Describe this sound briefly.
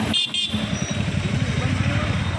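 Busy outdoor crowd chatter mixed with vehicle noise.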